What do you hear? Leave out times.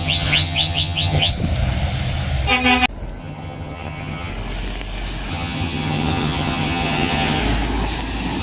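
Articulated lorries driving past close by, diesel engine rumble and tyre noise swelling as each one passes, broken by short dropouts where the takes are cut together.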